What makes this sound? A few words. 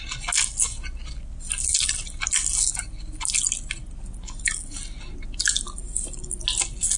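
chewing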